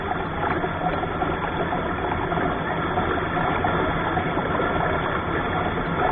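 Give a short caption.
Shallow rocky stream rushing over and around boulders close to the microphone, a steady rushing noise with a low rumble.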